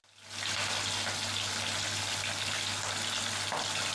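Vetki (barramundi) steaks shallow-frying in mustard oil in a kadai: a steady sizzle with small crackles, cutting out for a moment just after the start and then resuming. A faint low hum runs underneath.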